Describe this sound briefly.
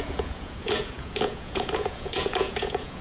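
Silicone spatula scraping thick peanut butter cookie dough off a stand mixer's flat beater and stainless steel bowl, with soft squishes and scattered light taps and knocks against the bowl.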